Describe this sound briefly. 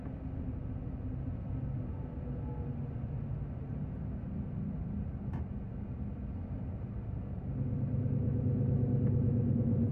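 Engine and road noise of a semi-trailer truck under way, heard from inside the cab: a steady low drone with a few held low engine tones.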